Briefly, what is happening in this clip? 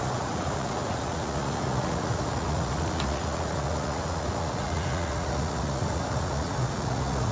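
Insects, crickets or similar, trilling in a steady high drone, with a low steady hum underneath.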